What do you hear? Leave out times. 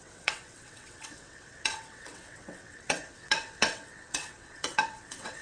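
Whole spices (cinnamon, cardamom, cloves, bay leaves) frying in hot oil in an aluminium pressure cooker.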